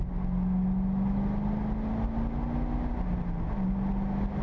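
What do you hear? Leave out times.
Car engine and road noise heard from inside the cabin while driving. The engine's pitch rises and falls slowly as the throttle changes.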